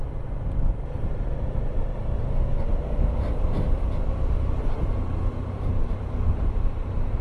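Motorcycle riding along a street, its engine running steadily under heavy wind rush on the microphone.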